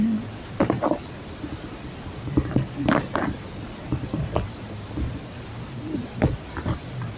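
Dry leaf litter and twigs crackling and snapping underfoot and under hand as someone moves through forest undergrowth: irregular sharp snaps, a cluster about half a second in and the loudest about two and a half seconds in.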